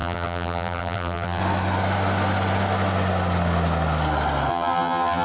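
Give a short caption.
John Deere 7700 tractor's six-cylinder diesel engine running steadily under load, pulling a rotary harrow, heard from the cab.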